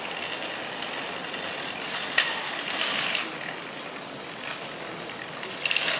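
Small DC gear motors and the chain-and-sprocket drive of a tracked robot cart running as it pivots on the spot, with a sharp click about two seconds in.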